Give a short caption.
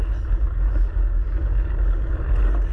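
Steady rumble of a bike rolling fast over a dirt and gravel trail, heavy with wind and handling noise on a handlebar-mounted camera's microphone.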